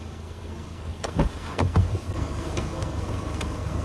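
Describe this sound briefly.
Car doors opening and shutting over a car engine running low.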